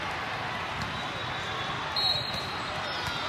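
Indoor volleyball tournament hall din: scattered ball hits and bounces and the chatter of many voices in a large reverberant hall, with a brief high squeak about two seconds in.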